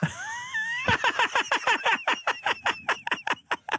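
A man's high-pitched laugh: a rising, wavering squeal for about the first second, then a fast stuttering run of about eight pulses a second that stops just before the end.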